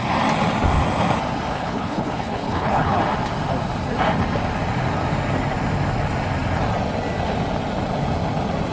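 Handheld butane gas torch burning with a steady hiss, its flame held against split firewood to light it. A short sharp click about three and a half seconds in.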